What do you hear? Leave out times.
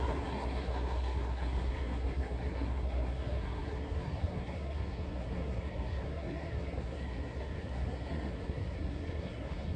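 Freight train passing.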